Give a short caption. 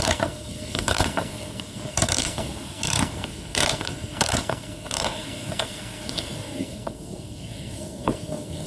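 A 3D-printed plastic ratchet on an Allen key clicking as it is worked back and forth.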